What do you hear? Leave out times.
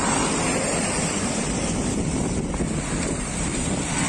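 Road traffic on a busy street: cars driving past one after another, each swelling and fading, over a steady low rumble of wind on the microphone from riding a bicycle.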